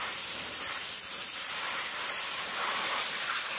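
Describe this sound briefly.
Pressure washer jet spraying water onto a gas RC truck's chassis and body shell: a loud, steady hiss of spray.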